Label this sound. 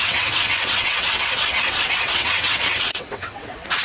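sandpaper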